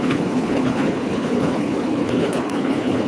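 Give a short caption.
New York City subway car running, heard from inside the car: a steady rumble of wheels on the track, with a faint high whine that comes and goes.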